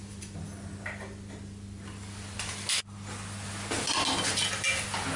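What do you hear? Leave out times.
Hand marking tools being handled on a wooden workbench: a few light clicks.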